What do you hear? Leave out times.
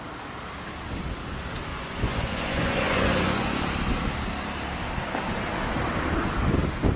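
Road traffic passing.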